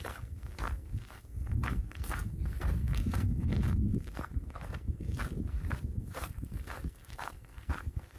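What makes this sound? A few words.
footsteps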